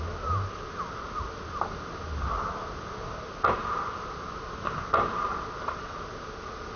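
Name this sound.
airsoft pistol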